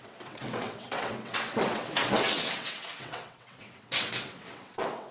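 A Brastemp 9 kg top-load washing machine cabinet being turned upside down by hand: scraping and knocking of the cabinet against the floor, heaviest about one and a half to two and a half seconds in, with a couple of sharp knocks near the end.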